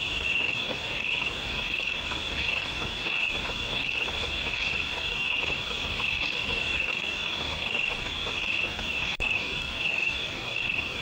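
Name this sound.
cricket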